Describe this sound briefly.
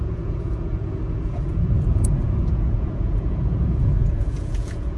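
Car cabin road noise while driving: a steady low rumble of tyres and engine, with a faint hum that wavers up and down in pitch.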